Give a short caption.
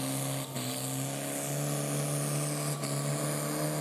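Diesel farm tractor engine under full load pulling a sled.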